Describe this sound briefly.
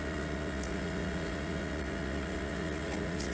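Steady electrical or mechanical hum made of several fixed tones, with a few faint ticks.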